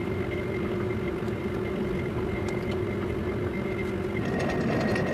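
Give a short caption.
Metal lathe running steadily, turning a jointer cutter-block shaft against a dial indicator to check its runout: a steady hum with a thin high whine.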